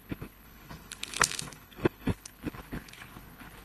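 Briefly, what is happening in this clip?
Detergent packaging handled on a worktop: plastic and cardboard crinkling and rustling with scattered clicks and knocks, in several bouts.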